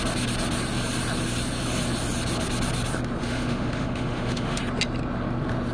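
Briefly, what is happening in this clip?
Colouring strokes rubbing and scratching on paper, over the steady low hum of the truck's idling engine.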